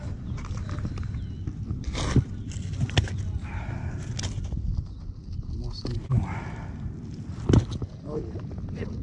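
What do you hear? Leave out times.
Stones and pebbles on a rocky shore knocking and clattering as rocks are turned over by hand, in scattered sharp clacks over a steady low background rumble.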